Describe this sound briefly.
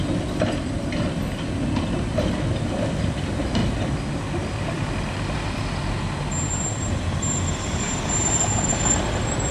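City trams running through a junction on curved track: steady wheel and motor rumble with scattered clicks.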